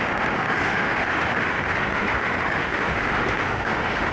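Audience applauding, a dense, steady clapping that slowly eases off toward the end.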